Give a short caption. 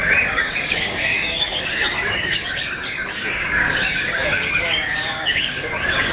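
White-rumped shamas singing in a dense, continuous chorus of whistles and rapid chattering, with people's voices underneath.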